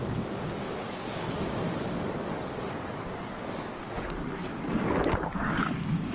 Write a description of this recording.
This is an experiment using 2 x Beyer Lavaliers, 1 Hydrophone and 1 contact mic on a half submerged rock. Recorded on a MixPre 3.